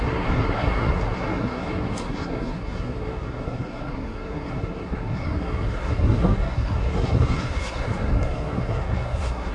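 Hong Kong MTR train passing on the nearby track: a steady low rumble with a faint steady whine over it and a few light clicks.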